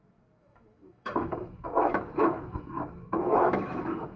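A steel slotted spoon stirring and scraping thick mashed aubergine in a steel pan, in a run of rough strokes that starts about a second in.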